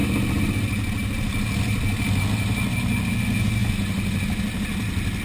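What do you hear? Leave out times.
Quad bike (ATV) engine running steadily at low trail speed on a rough dirt track, its note shifting a little with the throttle.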